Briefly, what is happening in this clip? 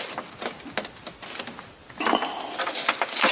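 Folded paper sheets rustling and crinkling as they are handled, in quick crisp strokes.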